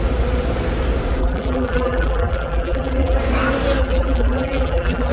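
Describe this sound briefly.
Honeybee colony buzzing steadily on an open comb frame, the dense hum of many bees.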